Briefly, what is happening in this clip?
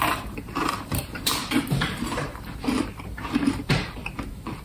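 Tortilla chips being bitten and chewed, a run of irregular crunches.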